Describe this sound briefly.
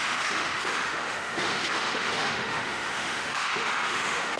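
Ice hockey play: skate blades scraping and carving the ice, with sharp clacks of sticks and puck several times.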